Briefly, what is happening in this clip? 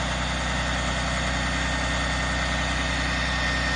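Hi-rail truck's diesel engine running steadily at low speed as it creeps along the track.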